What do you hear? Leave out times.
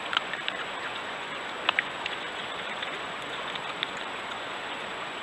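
Steady hiss of a Browning Recon Force Edge trail camera's microphone, with a faint thin whine high above it and a few scattered faint sharp clicks.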